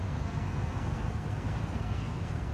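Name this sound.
snowmobile engine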